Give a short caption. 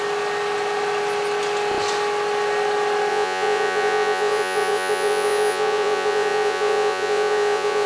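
Truck-mounted hydraulic loader crane and its truck's engine running, giving a steady mechanical whine of several tones.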